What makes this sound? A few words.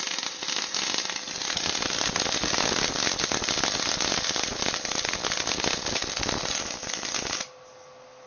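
electric arc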